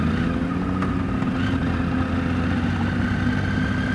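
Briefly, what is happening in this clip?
Motorcycle engine running at a steady road speed on the rider's own bike.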